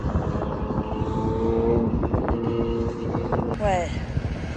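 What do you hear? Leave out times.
Road traffic on a bridge.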